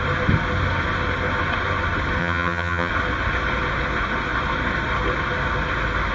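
Steady low rumble and hiss of outdoor background noise, with one soft low thump about half a second in.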